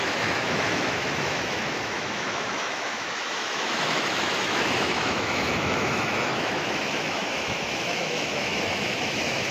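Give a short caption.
Sea surf washing on the shore: a steady rushing noise that swells and eases slowly.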